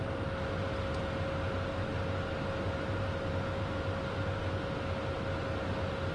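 Steady cockpit noise of a Beechcraft Premier 1A business jet in descent: airflow rush and the hum of its twin Williams FJ44 turbofans, with a steady whine over it.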